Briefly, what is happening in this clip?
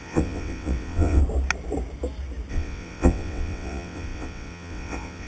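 Knocks and clunks of handling on a plastic fishing kayak while a fish is played on rod and reel.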